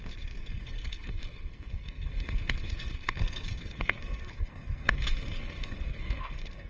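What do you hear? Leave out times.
Kona Supreme Operator downhill mountain bike running fast down a dirt trail: knobby tyres rolling over packed dirt and loose stones, with frequent sharp clacks and rattles as it hits bumps. Wind buffets the microphone with a steady low rumble throughout.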